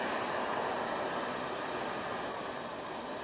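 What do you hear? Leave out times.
High-speed brushless hair-dryer motor spinning its impeller, a loud steady rush of air with a very high whine.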